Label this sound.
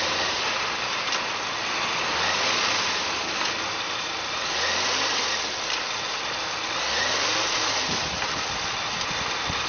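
motorcycle engine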